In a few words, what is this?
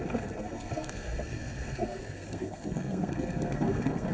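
scuba regulator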